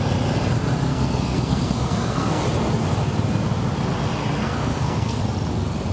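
Road traffic: motor vehicles running along the street, a steady low rumble.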